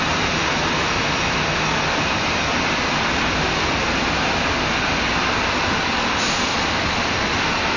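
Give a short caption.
Steady vehicle and engine noise.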